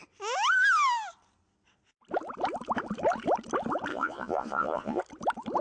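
A baby's voice: a drawn-out coo that rises and falls about a second in, then after a short pause a fast run of short rising vocal sounds lasting to the end.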